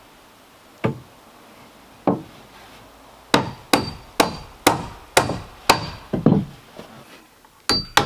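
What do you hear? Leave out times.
Claw hammer driving nails into wooden porch framing: runs of quick, even strikes, each with a short metallic ring from the nail, in several bursts with pauses between. Between the bursts come rough scraping and knocking of lumber being handled.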